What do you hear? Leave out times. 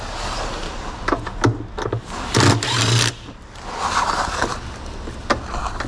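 Cordless drill driver running in short bursts as it backs screws out of a washing machine's plastic top panel, with clicks of bits and screws.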